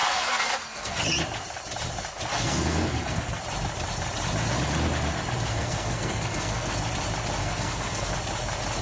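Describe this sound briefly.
Cadillac V8 fed by six Stromberg 97 carburetors starting up.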